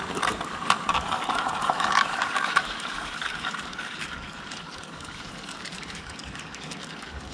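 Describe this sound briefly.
16 mm scale live-steam model locomotive (the double Fairlie James Spooner) running past with a mixed train.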